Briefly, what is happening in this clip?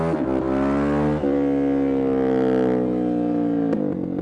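Single-cylinder supermoto motorcycle engine accelerating hard, its pitch climbing in long pulls and dropping off several times as the throttle is closed or the gears change. Wind rushes over the microphone while the bike is moving fast.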